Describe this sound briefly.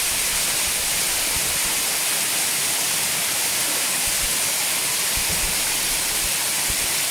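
Waterfall: a steady, unbroken rush of falling water, heavy in the high hiss, with a few faint low bumps.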